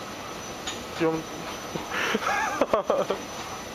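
Steady mechanical hum of a moving subway-station escalator, with a man's voice breaking in briefly about a second in and again for about a second midway.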